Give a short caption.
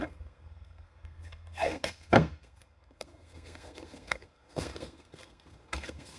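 Blue painter's tape pulled off the roll in three loud quick rips and torn off, between quieter rustling as it is pressed onto a cardboard mock-up.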